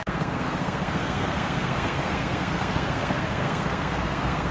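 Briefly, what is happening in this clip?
Steady rushing background noise.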